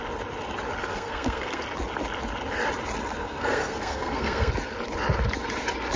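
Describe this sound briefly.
Steady rush of wind and rolling noise from a mountain bike in motion.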